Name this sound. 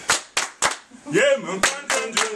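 clapping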